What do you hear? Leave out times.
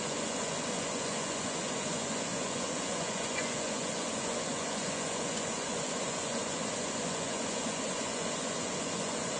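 Small waterfall: stream water pouring steadily over low rock ledges into a pool, a constant even rush of water.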